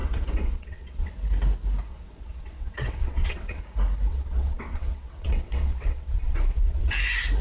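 Light clicks and scraping of multimeter test probes being handled and touched against a fridge compressor's terminal pins, with one sharper click about three seconds in and a short rustle near the end.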